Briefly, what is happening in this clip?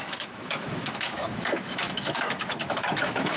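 Steel bolts, washers and hand tools clinking and tapping irregularly against steel plates as a cross-shaped base is bolted to a float plate.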